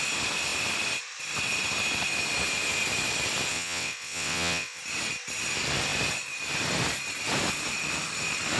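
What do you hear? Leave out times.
Angle grinder with a diamond blade cutting into marble: a loud, harsh grinding broken by many short gaps as the blade is eased off and back onto the stone.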